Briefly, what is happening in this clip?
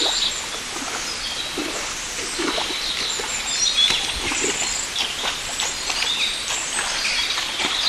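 Several small birds chirping and twittering in quick short calls over a steady outdoor background hiss, with a few faint clicks here and there.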